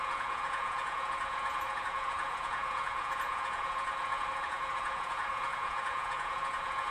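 Sound decoder of a TT-scale model diesel locomotive playing a diesel engine idling sound through its small loudspeaker, steady and unchanging while the locomotive stands still.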